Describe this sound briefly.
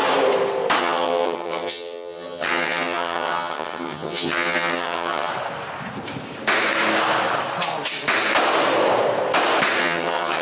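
Handgun shots, a semi-automatic pistol and a small snub-nosed revolver, fired over and over in single shots and quick strings, each with a short echoing tail.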